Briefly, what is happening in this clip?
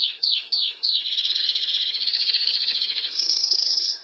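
Domestic canary singing continuously: long rolling trills alternating with runs of fast, sharply repeated notes, high in pitch.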